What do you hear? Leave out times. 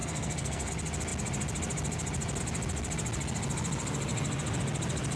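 Steady in-flight cabin noise of a Robinson R44 Raven I helicopter, its six-cylinder Lycoming piston engine and rotor running evenly, heard from inside the cockpit as a constant low hum under a high hiss.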